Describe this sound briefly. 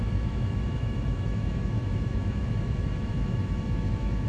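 Steady engine and airflow noise inside an airliner cabin on the descent to land.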